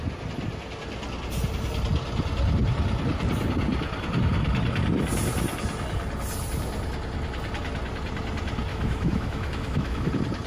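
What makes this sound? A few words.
vehicle engine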